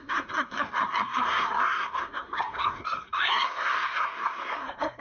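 Women laughing loudly together, in quick repeated bursts of laughter.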